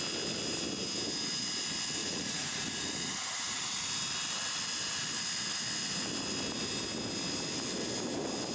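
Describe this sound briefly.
Hurricane 550 radio-controlled model helicopter in flight.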